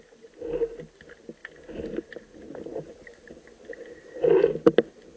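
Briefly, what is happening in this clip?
Muffled underwater noise.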